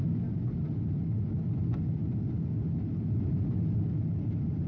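Steady low rumble of a jet airliner's engines at climb power, heard from inside the cabin just after takeoff. A faint click about two seconds in.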